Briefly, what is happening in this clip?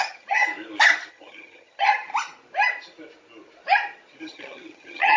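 Rough collie puppy barking over and over in short, high-pitched barks, often two or three close together, with only brief pauses between them.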